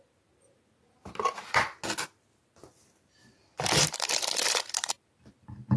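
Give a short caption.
Packing material being torn and crumpled in several short bursts.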